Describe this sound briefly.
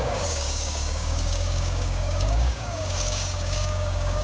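A wheel loader's diesel engine revs up hard and drops back several times, holding high revs for long stretches while it digs into and lifts loads of crushed stone.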